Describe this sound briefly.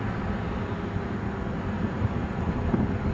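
Federal Signal Eclipse 8 outdoor warning siren ending its steady Alert tone.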